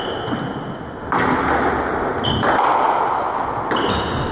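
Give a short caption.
Squash rally: the ball is struck hard a few times and smacks off the court walls, each hit echoing in the enclosed court, with short high squeaks of court shoes on the wooden floor between shots.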